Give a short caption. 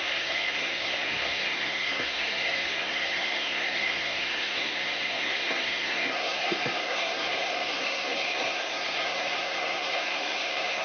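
Old electric hand mixer running steadily, its beaters whipping egg whites into a foam in a stainless steel bowl.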